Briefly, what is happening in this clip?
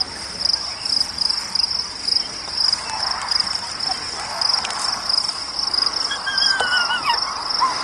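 Insects calling in a steady, pulsing, high-pitched chorus.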